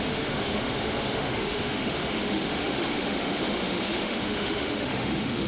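Steady engine and road rumble inside a moving city bus's cabin.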